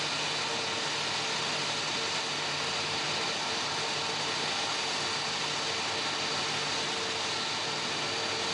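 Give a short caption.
Airbus A320 jet engines running at idle on stand.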